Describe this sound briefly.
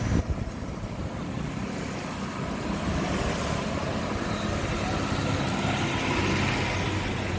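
City street noise: motor vehicle engines running and passing in traffic, with faint voices.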